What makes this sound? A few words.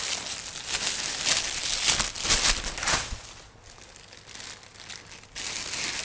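plastic bag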